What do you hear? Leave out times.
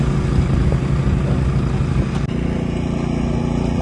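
Snowblower engine running steadily under load while the machine clears snow and throws it from the chute.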